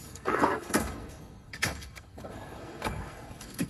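Drawers of a Snap-on Masters Series steel tool box sliding on their runners: one drawer rolls shut and the next is pulled open, with a sliding rumble about half a second in and several sharp metal clicks and knocks of drawers and tools after it.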